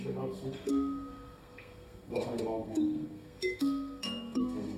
bonifazius, bürknerstr. - kalimba
bonifazius, trödel u. antikes, cafe. klanginventur im laden vorgefundener gegenstände und instrumente. wird fortgesetzt / rummage store, sound inventory, to be continued
17.11.2008 15:00 kalimba mit kürbis, anschliessend gekauft. andrzej (inhaber) spricht mit gästen / kalimba with pumpkin, owner talks to his guests
Berlin, Deutschland, 17 November 2008, 15:00